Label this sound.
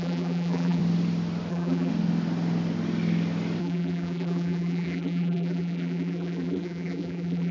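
boat engine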